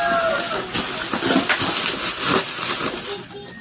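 A rooster's crow trailing off about half a second in, followed by the rustle and crinkle of plastic bubble-wrap packaging being handled.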